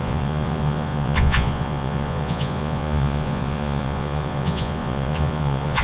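Computer mouse and keyboard clicks while editing: about five quick press-and-release pairs of clicks, spaced a second or so apart, over a steady low hum.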